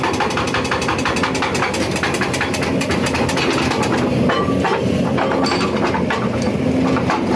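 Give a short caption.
Excavator-mounted hydraulic rock breaker hammering continuously into rock, a rapid, steady pounding heard over the excavator's running engine.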